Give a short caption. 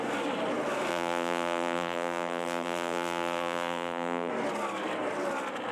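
NASCAR Truck Series race trucks' V8 engines at racing speed, several running past together, their engine notes sliding down in pitch as they go by.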